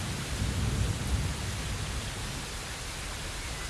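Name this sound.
thunderstorm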